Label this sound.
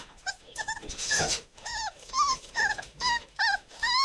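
puppy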